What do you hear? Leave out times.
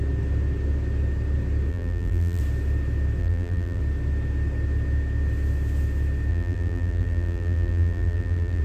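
LiAZ-5292.65 city bus idling at a stop: a steady low engine drone heard from inside the passenger cabin.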